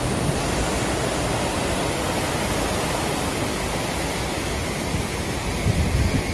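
Rough sea surf breaking towards a rocky shore, a steady rush of white water, with wind buffeting the microphone in gusts that strengthen near the end.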